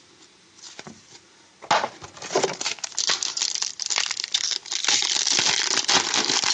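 A foil-wrapped Select Footy Stars trading-card pack being handled and torn open: a sharp crackle about one and a half seconds in, then continuous crinkling and tearing of the wrapper.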